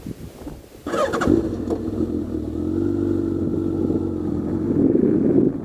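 Motorcycle engine starting about half a second in with a brief burst, then running steadily and growing louder near the end as the bike pulls away.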